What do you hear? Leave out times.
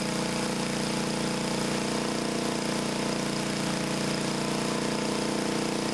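1962 Snow Bird S-262 snowblower's small gasoline engine running steadily.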